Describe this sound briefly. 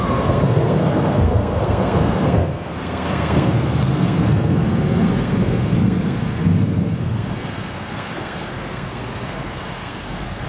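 A deep rolling rumble over a steady hiss, sounding like a thunderstorm.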